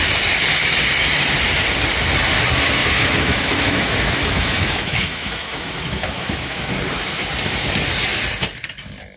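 Hornby Smokey Joe OO-gauge model locomotive running on the track: a steady whirring hiss from its small electric motor and wheels on the rails, which drops away to near silence about eight and a half seconds in.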